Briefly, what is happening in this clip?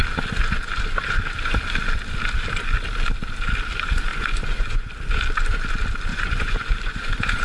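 Mountain bike riding over a forest singletrack: steady rumble and rattle of tyres and bike over the ground, with wind buffeting the chest-mounted camera's microphone and a steady high hum.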